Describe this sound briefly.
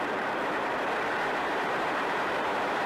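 Raptor rocket engines of SpaceX's Super Heavy Booster 7 firing in a static fire test on the launch mount.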